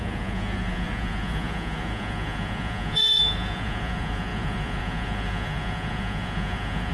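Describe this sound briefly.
Mini excavator's four-cylinder Yanmar 4TNE98 diesel running steadily while the boom, arm and bucket are worked.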